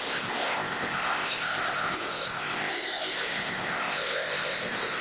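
Radio-controlled off-road buggies running round a track, their motors revving up and down in overlapping rising and falling whines.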